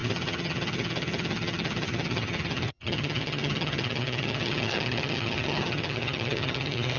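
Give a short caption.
Tractor engine running steadily while its hydraulics raise the tipping trolley's bed.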